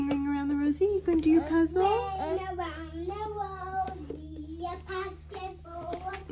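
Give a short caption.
A young child singing without clear words in a high voice, holding notes and sliding between them, over a low steady hum.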